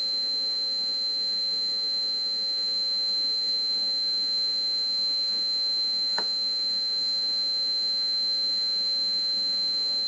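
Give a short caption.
A replica Greddy Multi D/A water-temperature gauge's warning buzzer.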